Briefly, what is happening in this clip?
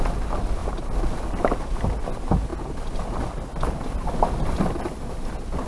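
Toyota 4Runner creeping down a rocky, washed-out dirt trail: a low steady engine note under tyres crunching over gravel and rock. Irregular knocks and rattles come as the truck goes over bumps.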